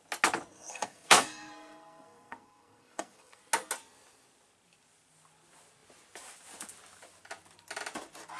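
Cabinet door under a trailer's kitchen counter opened and shut: clicks and knocks, the loudest about a second in, ringing briefly. Near the end, clicks and rattling as the refrigerator door latch is worked.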